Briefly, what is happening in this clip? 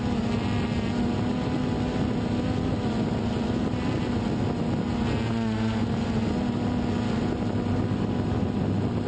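DJI Phantom 2 quadcopter's four motors and propellers buzzing steadily, loud and close.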